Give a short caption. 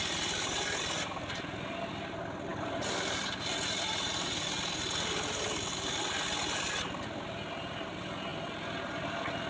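Homemade engine-driven sawmill (gergaji srekel) sawing through a log: the engine runs steadily under the rasping hiss of the blade in the wood. The high hiss of the cut drops away briefly several times while the engine keeps running.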